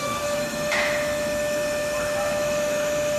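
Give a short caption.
Electric hydraulic pump motor of a Yale NTA0305B narrow-aisle forklift spinning up with a rising whine.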